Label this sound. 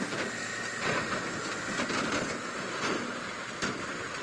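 dump truck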